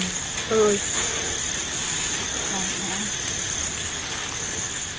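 Insects trilling in a steady high-pitched drone, dipping briefly under a second in.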